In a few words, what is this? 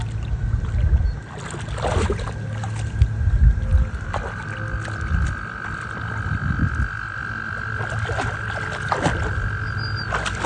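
dog splashing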